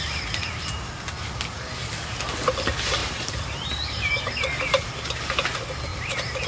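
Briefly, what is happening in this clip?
Clay pots clinking and knocking as they are set in place on a stone stove, with birds calling repeatedly in short curved notes.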